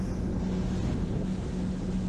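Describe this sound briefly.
Jet ski engine running steadily at speed, holding a nearly constant pitch with small wavers, over water and wind noise.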